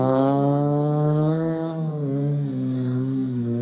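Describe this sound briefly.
Small sports car's engine revving hard as the car drifts in circles on grass.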